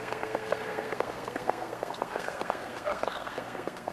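Footsteps of several people clicking on a hard stone floor, quick and uneven, over a faint murmur of voices.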